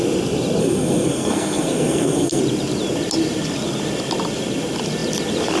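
Open-field outdoor ambience: a steady low rumble with faint bird chirps, and two sharp clicks a little under a second apart near the middle, the second one the loudest.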